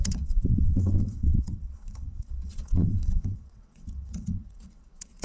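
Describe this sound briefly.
Snap ring pliers and a screwdriver clicking, scraping and knocking against a small steel fan-drive housing as an internal snap ring is worked into its groove. The sharp clicks come irregularly, about half a dozen, over a low rumble.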